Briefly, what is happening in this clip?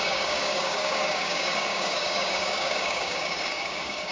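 Zipline trolley's pulley wheels running at speed along the steel cable.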